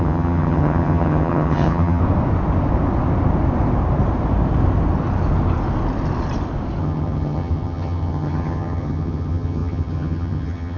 oderstraße/okerstraße: am sicherheitszaun des flughafens tempelhof - the city, the country & me: at the security fence of formerly tempelhof airport
cold afternoon, lightly trafficked street, cars, cyclists, pedestrians, birds
the city, the country & me: december 13, 2009